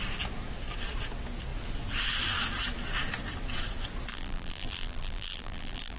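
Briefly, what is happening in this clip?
Paper scraps being handled by hand: picked up, shifted and laid down on a pile of papers, giving intermittent light rustling with a few soft taps.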